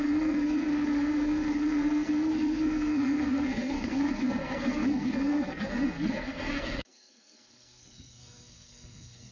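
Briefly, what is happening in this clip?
Devastator tank chassis's gear motors whining and its treads rattling as it drives over grass, heard close from a camera mounted on the chassis. The whine rises and falls a little with speed.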